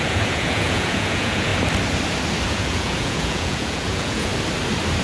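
Steady rushing of flowing water from a forest stream or waterfall, an even hiss with no breaks.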